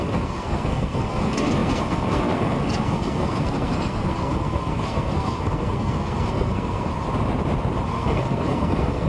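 New Holland TM165 tractor's diesel engine working steadily under load as it pulls a reversible plough through the soil, with a faint steady whine above the engine.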